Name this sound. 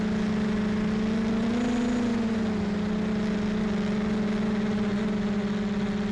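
model aircraft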